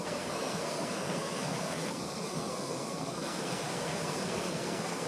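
Steady, even rush of flowing stream water, with no distinct events.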